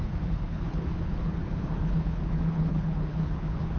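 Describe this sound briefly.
Steady rumble of city street traffic, with a constant low engine hum running underneath.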